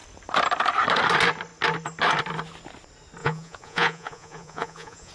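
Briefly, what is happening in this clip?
Scattered clicks and knocks of a metal camp-table frame being fitted together by hand.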